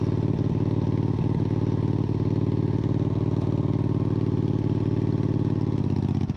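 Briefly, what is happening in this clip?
Wheel Horse garden tractor's engine.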